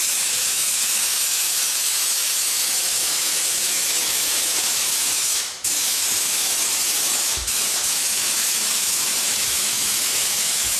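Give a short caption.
Compressed-air paint spray gun hissing steadily while spraying a ground coat onto an engine block.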